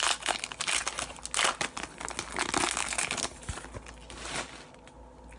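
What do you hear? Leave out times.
Foil wrapper of an Upper Deck hockey card pack crinkling and tearing as it is ripped open by hand.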